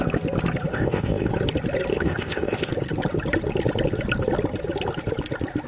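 Underwater bubbling and crackling picked up by a camera in its waterproof housing during a scuba dive: a dense, continuous patter of small clicks and bubbles.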